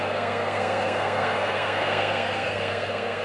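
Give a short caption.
A 620 hp John Deere 9620RX four-track tractor's engine runs hard under load, pulling a Great Plains turbo chisel plow whose shanks run 16 to 18 inches deep.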